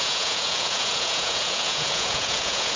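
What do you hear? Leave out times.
Firework volcano (ground fountain) burning with a loud, steady hiss of spraying sparks.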